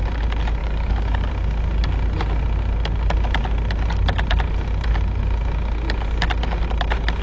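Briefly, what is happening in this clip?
Typing on a computer keyboard.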